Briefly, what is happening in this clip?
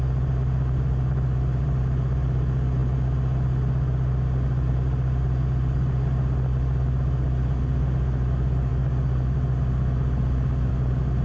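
Beechcraft Musketeer's piston engine and propeller droning steadily in flight, heard inside the cockpit as a constant low hum.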